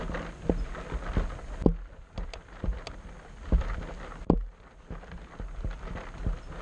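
Footsteps crunching and scraping on a dry, rocky dirt trail, picked up close by a body-mounted camera: uneven thuds and scuffs about once or twice a second over a low rumble of handling noise.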